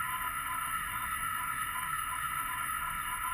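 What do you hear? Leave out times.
A vehicle engine idling steadily with an unchanging whine on top and no change in revs.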